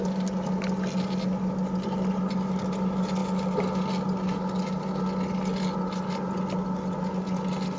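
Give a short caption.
Baitcasting reel cranked steadily while fighting a hooked blue catfish: a whirring with fast light ticking, over a steady low hum.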